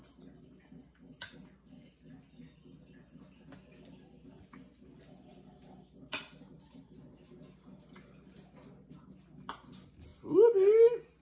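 A knife and fork clink faintly on a plate, with a few sharp clicks over a low murmur. Near the end comes a short, loud, high-pitched cry that rises and wavers.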